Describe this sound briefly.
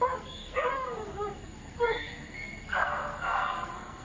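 A young black dog whining and yipping in a string of short pitched calls.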